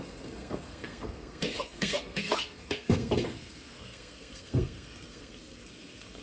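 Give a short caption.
Sliced pork belly sizzling and bubbling in a wok while a ladle stirs and knocks against the wok.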